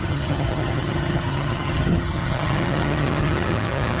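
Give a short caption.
John Deere tractor's engine running steadily under load as it pulls a multi-furrow reversible plough through the field.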